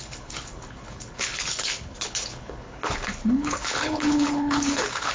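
Plastic blind-bag toy capsule being twisted and pulled apart and its foil packet handled: a run of small plastic clicks and foil crinkles. A person hums briefly, rising then held, about three and a half seconds in.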